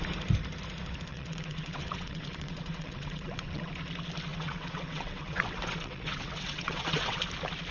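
Boat's outboard motor running steadily at trolling speed, with a hooked trout splashing at the surface beside the boat. Two sharp knocks come in the first second.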